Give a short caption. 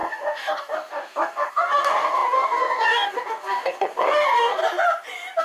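A woman laughing hard in rapid, high-pitched cackling bursts.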